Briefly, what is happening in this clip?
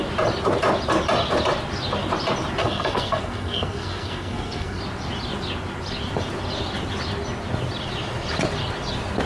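Birds chirping in the background, with scattered sharp clicks and taps from hands working on wiring under a truck's hood.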